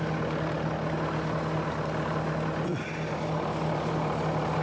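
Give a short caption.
Tractor engine idling steadily.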